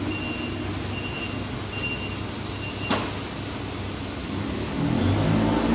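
Forklift engine running with its warning beeper sounding a short high beep a little more than once a second. The beeping stops about three seconds in with a sharp clank, and near the end the engine speeds up and runs louder.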